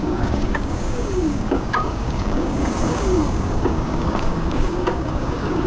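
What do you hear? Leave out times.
Ride noise from a moving e-bike: a steady low rumble of wind and tyres on pavement, with a few sharp clicks from bumps. A few short gliding whines.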